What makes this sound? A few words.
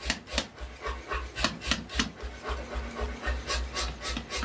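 power hammer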